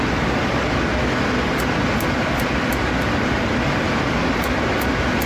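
Scissors snipping the pile of a hand-knotted carpet, short crisp cuts in runs of three to five, about three a second, over a steady loud background hiss.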